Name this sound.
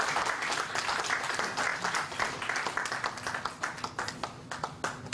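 applause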